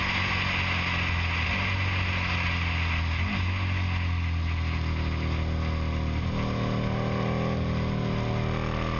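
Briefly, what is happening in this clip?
KTM Super Duke's V-twin engine on the track, heard from a camera mounted on the bike, its pitch rising and falling as it accelerates and slows through the corners.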